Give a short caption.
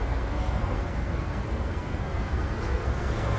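Steady road traffic noise from a busy city street, with car engines and tyres blending into an even rumble.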